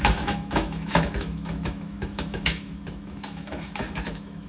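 Chrome flush-button cover plate of a Grohe in-wall cistern being fitted back onto its frame: a series of irregular clicks and taps of metal on the frame and tiles, the sharpest a little before three seconds in. A steady low hum runs underneath.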